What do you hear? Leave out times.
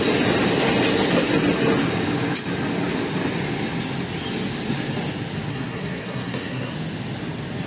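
KAI CC 203 diesel-electric locomotive running light (no carriages), its diesel engine running with scattered clicks and clanks from the wheels on the track. The sound slowly fades as it moves away.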